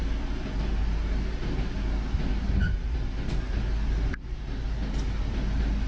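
Steady rumble inside a commuter train carriage as the train rolls slowly along a station platform, with a brief drop in the noise about halfway through.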